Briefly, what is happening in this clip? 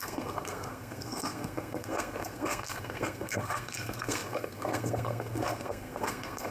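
Someone eating close to the microphone: biting and chewing food, with irregular small crunches and wet mouth clicks.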